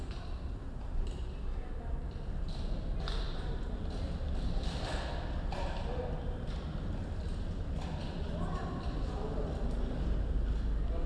Frappant. Parkdeck 1. Stockwerk. 31.10.2009 - Große Bergstraße/Möbelhaus Moorfleet
Parkhaus Frappant 1.Stock 9
Hamburg, Germany